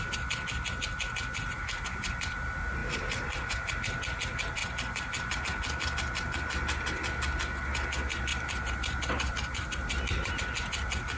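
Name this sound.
felting needle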